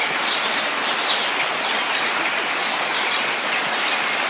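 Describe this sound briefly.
Shallow rocky stream running over stones, a steady rush of water, with small birds singing short high trills now and then.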